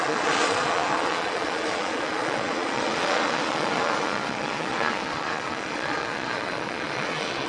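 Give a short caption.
Boeing 767-300ER's twin jet engines during the landing roll-out.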